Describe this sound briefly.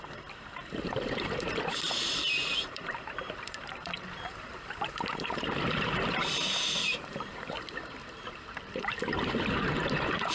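A scuba diver breathing through a regulator underwater.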